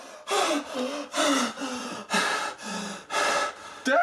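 A man breathing hard in quick, audible gasps, about seven breaths in and out.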